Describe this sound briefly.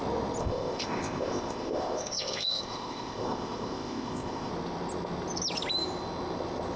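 A small bird giving high, sharp down-slurred call notes, singly or in quick pairs, about a dozen of them spread through the stretch, over steady low background noise.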